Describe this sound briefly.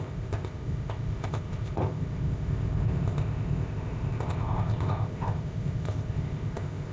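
A few faint, scattered clicks and taps.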